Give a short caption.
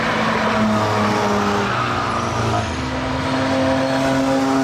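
Road cars, among them a SEAT Leon Cupra, an Opel Astra and a BMW E30, driving past one after another through a corner. Their engines rise and fall in pitch as they brake, shift and accelerate away. The sound changes abruptly a few times as one car gives way to the next.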